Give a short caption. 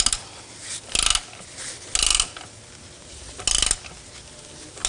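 Ratchet wrench being worked back and forth on the oil filter housing bolts.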